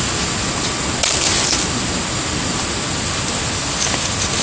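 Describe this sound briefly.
Scattered sharp crackles and light clicks from a small, dying campfire, while a sweet potato is set in the hot ash and prodded into the embers with a knife. The clicks come a few at a time.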